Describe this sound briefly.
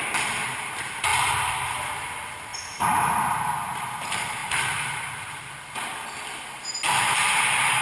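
A wallyball (volleyball) being struck by players' hands and rebounding off the walls of a racquetball court: about ten sudden smacks, each echoing and dying away in the enclosed court.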